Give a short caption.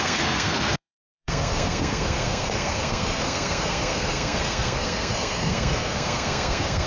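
Steady rushing hiss of floodwater pouring down a street.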